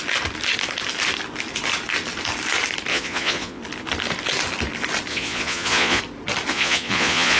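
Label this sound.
plastic wrap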